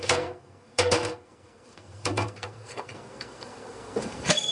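Knocks and metallic clatter at a four-frame stainless-steel honey extractor as it is stopped and the honey combs are lifted out of its drum, ending with a sharp metallic clang that rings briefly.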